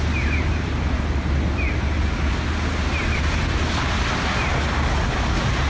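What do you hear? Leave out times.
Outdoor ambience of a snowy street: a steady hiss over a low rumble.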